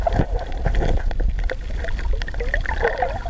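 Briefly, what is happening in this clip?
Sea water sloshing, gurgling and splashing against a waterproof camera as it moves through the surface and under water, with a muffled rumble while it is submerged.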